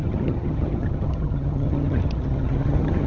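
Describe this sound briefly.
Bajaj Dominar 400 motorcycle's single-cylinder engine running steadily as the bike is ridden, with wind rushing over the rider's microphone.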